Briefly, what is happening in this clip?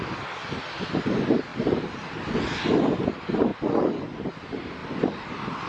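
Pilatus PC-24's Williams FJ44 turbofan engine running during engine start, a steady jet hiss. Uneven low gusts of wind buffet the microphone throughout.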